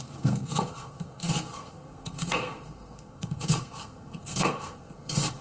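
Kitchen knife slicing a peeled onion on a wooden cutting board, the blade knocking on the board in slow, irregular strokes about once a second, each with a dull wooden thud.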